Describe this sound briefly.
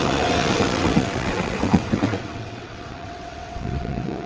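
Electric train passing close by without stopping: the rumble builds.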